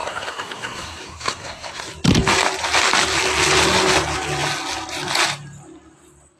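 Plastic parcel wrapping crinkling and rustling as it is handled and pulled apart, with one loud thump about two seconds in. The crinkling stops about five and a half seconds in.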